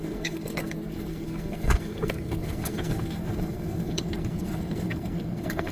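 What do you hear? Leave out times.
Gloved hands spooning and rubbing marinade over a raw whole chicken in a tray: scattered clicks, taps and wet handling sounds, with a spoon knocking in a glass jug.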